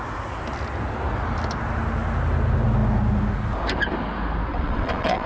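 Steady low hum of a running motor vehicle engine, with a few light clicks and knocks about three and a half and four and a half seconds in.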